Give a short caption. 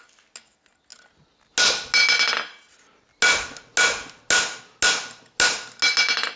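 A hammer strikes a handled farrier's fuller held in the groove of a steel horseshoe on an anvil, fullering the nail crease.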